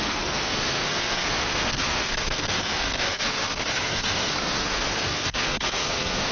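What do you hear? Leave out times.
Loud, steady hiss of static from an analog FPV video receiver's recording, picked up while the crashed quad lies in the grass.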